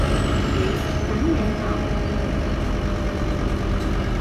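Scania K230UB bus's DC9-16-230 five-cylinder diesel engine running with a steady low drone. Its turbocharger whistles high above the drone, and the whistle slides down in pitch about a second in as the turbo spools down.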